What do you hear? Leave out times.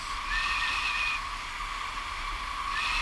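Airflow rushing over the action camera's microphone in tandem paraglider flight.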